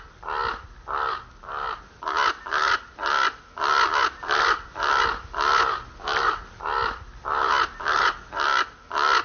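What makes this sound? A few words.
crow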